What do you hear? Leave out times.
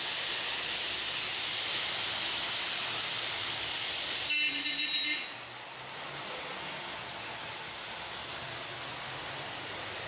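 Heavy rain hissing down with traffic passing on the flooded road, tyres swishing through the water.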